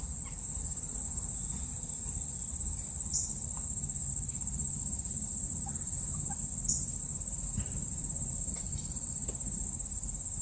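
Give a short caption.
Steady high-pitched drone of insects, such as crickets, over a low rumble, with a few faint clicks.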